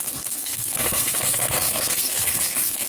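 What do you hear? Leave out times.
Tempering in hot oil in an aluminium pressure cooker.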